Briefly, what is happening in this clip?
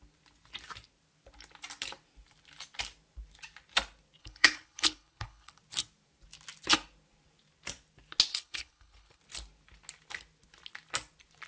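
Clear slime being kneaded and pressed by hand, giving sharp wet pops and crackles.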